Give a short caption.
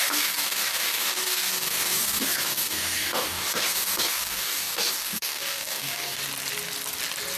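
Garlic, dried shrimp, dried squid and ground pork frying in oil in a wok, with a spatula clacking and scraping against the pan as they are stirred.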